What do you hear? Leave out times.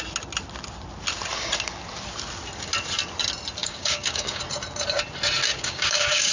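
Light metallic clinks and jingles from handling the brass parts of an Optimus Svea 123R stove: the windscreen going on over the burner and the small control key swinging on its chain.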